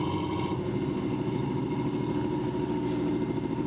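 Boat engine running steadily as the vessel manoeuvres, with propeller wash churning the water.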